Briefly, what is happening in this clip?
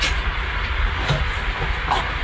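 Plastic shrink wrap being peeled off a cardboard trading-card box and the box being slid open by gloved hands: irregular crinkles, rustles and short cardboard scrapes.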